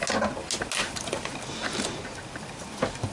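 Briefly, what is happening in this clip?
Foil lid being peeled off a plastic Kinder Joy half-shell, with light crinkling and scattered small clicks of the plastic capsule being handled in the fingers.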